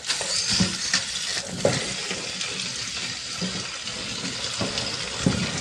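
Kitchen tap running into a steel colander of soaked pulses in a stainless-steel sink, with a hand stirring and rubbing the wet grains as they are rinsed. The water runs steadily, with a few short splashes as the hand works.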